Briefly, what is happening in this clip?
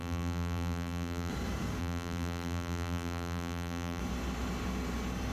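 Kubota L3302 tractor's three-cylinder diesel engine running steadily while driving a rotary cutter through tall grass and weeds, heard from the operator's seat.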